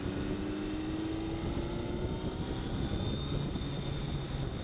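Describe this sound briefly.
Suzuki Hayabusa's inline-four engine running at speed, heard from a fairing-mounted camera under heavy wind and road rush.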